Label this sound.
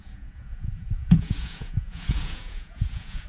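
cardboard box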